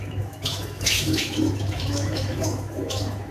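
Hands squeezing and shaping a soft mashed potato kebab mixture in a steel bowl, giving a few short wet, squishy rustles over a steady low hum.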